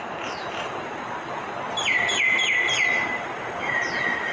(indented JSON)
{
  "title": "224台灣新北市瑞芳區大埔路錢龍新城 - Taiwan Whistling Thrush",
  "date": "2022-09-29 05:30:00",
  "description": "Place:\nRuifang, a place surrounded by natural environment.\nRecording:\nTaiwan Whistling Thrush's sound mainly.\nSituation:\nEarly at morning, before sunrise.\nTechniques:\nRealme narzo 50A",
  "latitude": "25.10",
  "longitude": "121.77",
  "altitude": "45",
  "timezone": "Asia/Taipei"
}